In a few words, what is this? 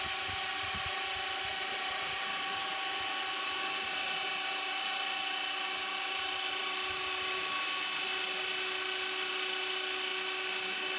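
CNC router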